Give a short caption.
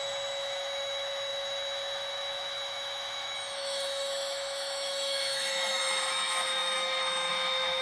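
Compact router running at full speed with a steady high whine.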